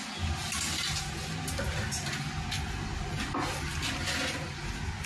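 A few light clicks and taps, the loudest about three and a half seconds in, from a hand plugging a charger cable into a MacBook Pro and pressing its keys.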